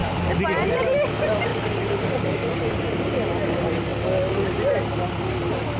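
Vehicle engine idling steadily under people's voices, with one exclaimed word about half a second in and quieter talk after.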